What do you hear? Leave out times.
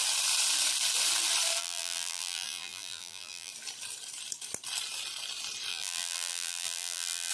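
Wet spice paste of green chilli, ginger and cumin sizzling loudly in hot mustard oil in a kadai.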